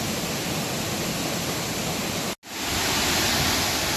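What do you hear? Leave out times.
Rushing floodwater: a swollen creek running fast over rocks.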